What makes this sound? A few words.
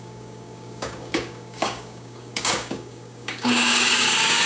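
blender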